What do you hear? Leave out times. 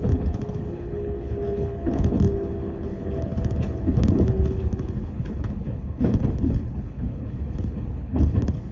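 Electric train running, heard from inside the carriage: a steady rumble of wheels on rail with irregular knocks.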